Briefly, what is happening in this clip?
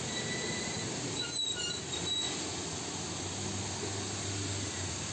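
Fuel tanker trucks driving past on a wet road: steady engine and tyre noise.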